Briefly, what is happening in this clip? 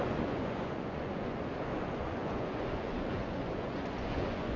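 Steady rushing noise of wind and open water, with no distinct events.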